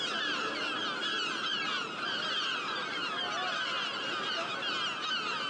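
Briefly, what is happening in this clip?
A flock of birds calling, a steady din of many overlapping short chirps.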